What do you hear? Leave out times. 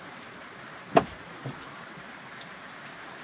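Handling sounds from a small plastic engraver held in the hands, over a faint steady hiss.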